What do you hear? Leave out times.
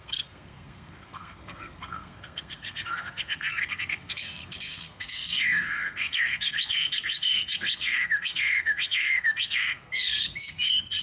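Caged Chinese hwamei singing.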